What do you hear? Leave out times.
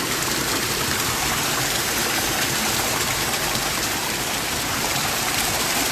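Small waterfall on a stream: water pouring and splashing in a steady rush.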